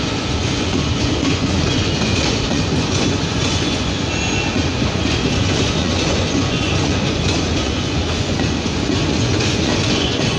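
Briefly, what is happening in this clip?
Passenger train coaches rolling steadily past, their steel wheels clicking over rail joints in a continuous clatter over a steady rumble, with a faint wheel squeal here and there.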